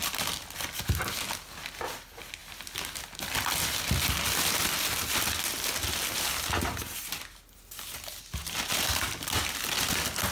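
Thin plastic mailing bag being torn open and pulled off a cardboard box: a continuous crinkling and crackling of plastic, loudest from about four seconds in, with a brief pause near eight seconds before it starts again.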